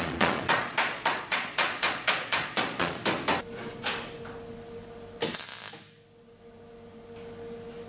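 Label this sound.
welder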